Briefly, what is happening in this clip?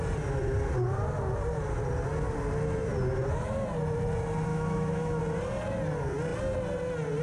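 Brushless motors and 5-inch three-blade propellers of an FPV racing quadcopter (ImpulseRC Reverb, Mr. Steele Silk V2 motors), picked up by its onboard camera. The whine swoops up and down in pitch with the throttle.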